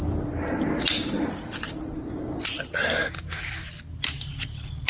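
Steady high-pitched insect chorus, with four sharp clicks spread through it, the kind made when working the vinyl trim.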